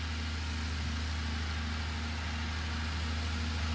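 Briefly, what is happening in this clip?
Galion 118B grader's early naturally aspirated Cummins diesel running steadily as the grader works along a dirt pile, a deep even engine note that grows gradually louder as the machine approaches.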